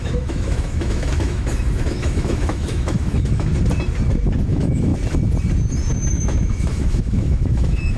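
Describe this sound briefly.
Freight train of covered hopper cars rolling past, a steady deep rumble with wheels clacking over the rail joints.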